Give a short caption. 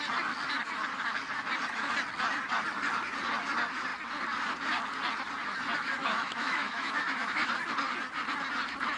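A large flock of domestic ducks, mostly white Pekins, quacking loudly and continuously in a dense chorus as they rush out of their pen.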